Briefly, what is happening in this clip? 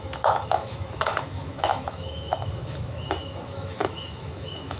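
A piece of white edible baked clay bitten and chewed near the microphone.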